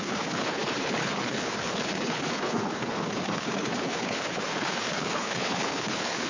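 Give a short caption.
Drifter ultralight aircraft's engine running steadily at cruise power in flight, a constant drone, with heavy wind rush over the microphone.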